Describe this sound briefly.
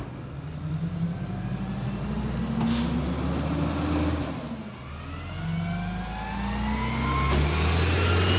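CNG McNeilus rear-loader garbage truck.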